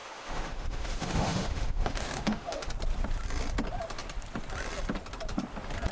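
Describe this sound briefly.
Sailboat winch ratcheting in quick clicks as a line is hauled in.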